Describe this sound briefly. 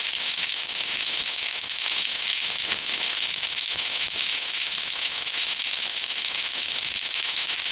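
Small waterfall splashing onto wet sandstone: a steady high hiss full of small spatters.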